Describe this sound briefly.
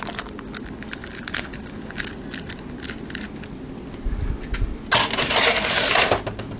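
Raw eggs being taken from a carton and cracked into a plastic shaker cup: scattered sharp taps and cracks.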